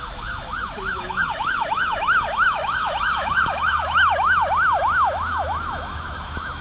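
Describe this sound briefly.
An emergency-vehicle siren in yelp mode.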